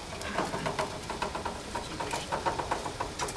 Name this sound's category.
Sound effects > Other mechanisms, engines, machines